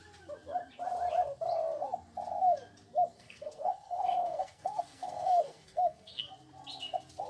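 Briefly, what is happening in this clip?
Doves cooing over and over, several calls overlapping almost without a break, with short high chirps from small birds here and there.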